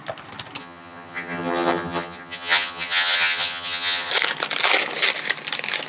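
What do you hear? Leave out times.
Trading-card pack wrapper crinkling and being torn open. After a few light ticks.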